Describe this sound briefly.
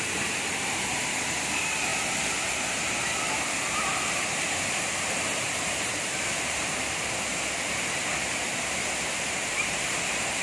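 Steady rush of the Tegenungan waterfall pouring into its pool.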